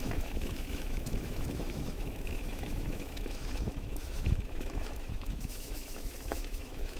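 Bicycle rolling over a rough, stony track: a steady rumble of wind on the microphone, with frequent small rattles and knocks from the bike.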